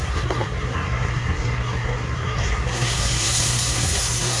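Steady low background hum, with a faint hiss coming in about three seconds in and a few faint taps from a cardboard box being turned over in the hands.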